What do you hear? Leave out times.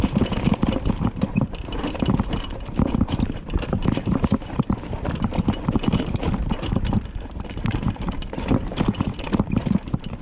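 Mountain bike clattering and rattling as it descends a rough downhill trail at speed. A dense, irregular run of knocks from the bike hitting the ground sits over a constant low rumble.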